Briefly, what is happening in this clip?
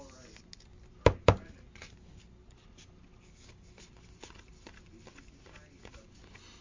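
Football trading cards being handled and thumbed through by hand: soft clicks and rustles of card stock sliding over card.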